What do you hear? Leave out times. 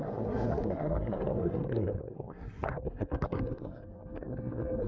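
Muffled, churning rumble of whitewater as a raft plunges through the foot of a waterfall, heard with the microphone in and under the water.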